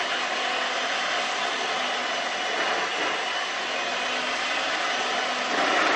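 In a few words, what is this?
noise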